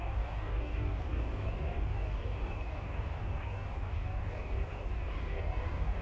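Steady low rumble of wind buffeting an outdoor camera microphone, with a faint, even high-pitched drone behind it.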